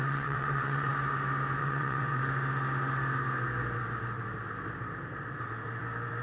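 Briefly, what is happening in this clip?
Ski-Doo snowmobile engine running steadily at speed with a high steady whine.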